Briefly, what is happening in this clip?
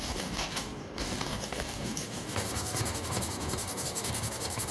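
Sandpaper rubbed by hand over the plastic case of a Panasonic landline desk phone, in rapid back-and-forth scratchy strokes.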